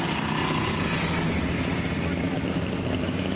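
Super stock pulling tractor's diesel engine running steadily at low revs, a loud rough rumble with a fast flutter.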